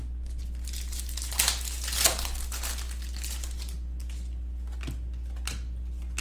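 Foil wrapper of a trading-card pack crinkling and tearing as it is opened, with a few sharp clicks of card stock being handled before and after. A steady low hum runs underneath.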